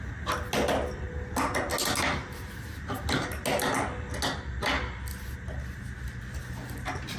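Hand wrench tightening a bolt on a homemade skateboard grind rail: irregular bursts of short metallic clicks and scrapes, with pauses between.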